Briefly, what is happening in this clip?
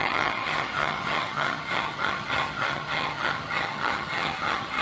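HO-scale MTH Triplex steam locomotive model and its train running on the layout, the Proto-Sound 3.0 speaker playing steam sounds. First comes a steady hiss mixed with wheels rolling, with a few short high squeaks.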